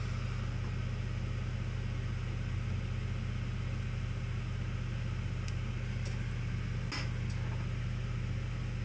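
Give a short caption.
Steady blowing hum of a hot-air rework station heating a circuit board to desolder a shorted MOSFET.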